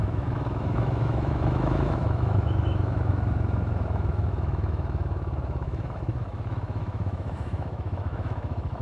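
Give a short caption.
Royal Enfield Himalayan's single-cylinder engine running steadily as the motorcycle rides over a dirt track.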